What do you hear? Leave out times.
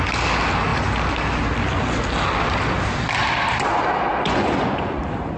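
Hockey skates scraping and carving across rink ice as a player skates in with a puck. Sharp clacks of the stick on the puck cut through it.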